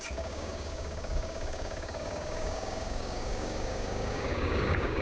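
Motorcycle engine running while riding, with heavy wind rumble on the microphone; it starts abruptly just after the beginning and then holds steady.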